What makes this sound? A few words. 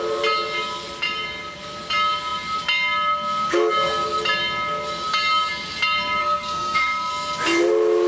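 steam locomotive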